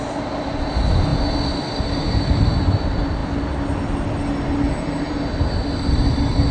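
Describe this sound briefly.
Bombardier E-class tram running past close by.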